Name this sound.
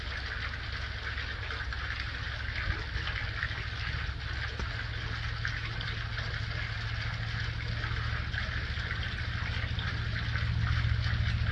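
engine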